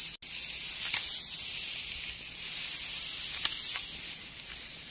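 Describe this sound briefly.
Thin wooden stick scraping and digging in sand.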